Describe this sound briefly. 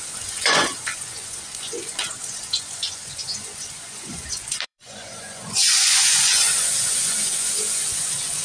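Food frying in oil in a steel kadhai, with a steel ladle stirring and scraping against the pan.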